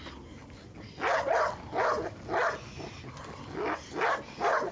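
Doberman barking at a decoy teasing it with a bite sack, a run of sharp barks about two a second that starts a little under one and a half seconds in.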